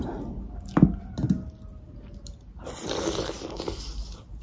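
Close-up eating by hand: fingers scoop soup-soaked food from a steel bowl with a couple of sharp clicks about a second in, then a longer noisy bite and chew about three seconds in.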